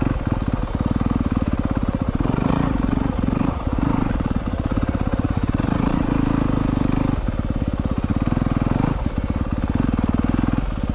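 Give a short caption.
2024 Yamaha YZ250FX's 250 cc single-cylinder four-stroke engine running at low trail speed, with the throttle worked on and off. The engine note dips briefly a few times.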